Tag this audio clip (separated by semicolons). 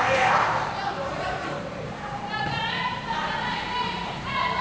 Basketball; Kids; School; Outdoors; Playing; Crowds; Ambience